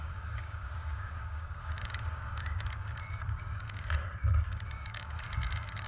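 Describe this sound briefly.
Airflow buffeting the helmet camera's microphone during paraglider flight.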